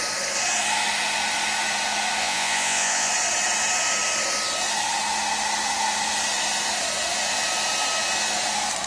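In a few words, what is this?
hair dryer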